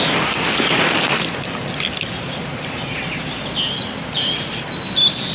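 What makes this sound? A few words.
bird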